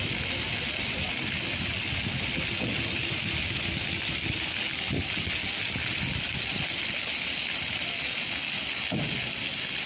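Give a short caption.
Ground-level plaza fountain jets spraying up from grates and splashing back onto wet paving, a steady hiss of falling water.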